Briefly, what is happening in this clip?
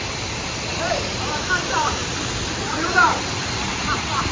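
Distant voices of people bathing in a stream pool, calling out in short bursts several times, over a steady background hiss.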